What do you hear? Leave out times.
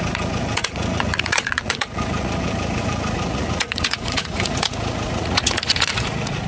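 A car engine idling steadily while a tyre rolls over and crushes objects. About five separate bursts of crunching and cracking break over the hum.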